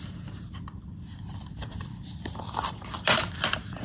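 Soft handling of a bundle of folded paper pages, then a sudden short, loud rustle of the paper about three seconds in as the pages are opened out and pressed flat.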